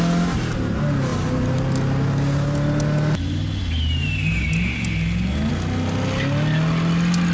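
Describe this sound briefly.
1990 Pontiac Firebird's throttle-body-injected engine, breathing through a now functional hood scoop, pulling hard under acceleration on the road. Its pitch climbs and levels off several times across a few edited takes.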